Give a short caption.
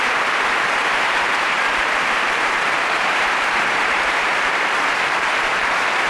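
Theatre audience applauding a dancer's bow: steady, dense clapping with no break.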